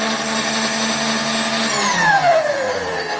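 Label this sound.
milling machine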